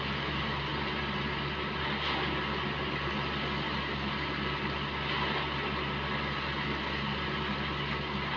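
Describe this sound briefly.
Concrete mixer truck's diesel engine running steadily, with a constant hiss of a water jet spraying across the mixer drum's hopper.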